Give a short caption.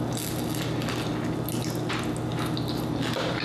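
Close-up eating sounds of a person biting and chewing sauced chicken wings, with irregular crunches and small clicks, over a steady low hum.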